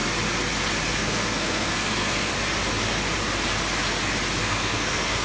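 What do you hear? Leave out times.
PVC grinding and micronizing machinery running: a loud, steady mechanical din of milling and conveying with a low motor hum underneath.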